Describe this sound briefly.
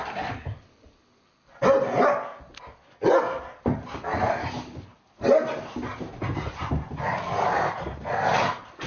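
Two dogs play-fighting.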